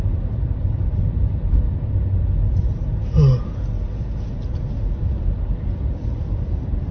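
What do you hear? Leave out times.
Car driving, heard from inside the cabin.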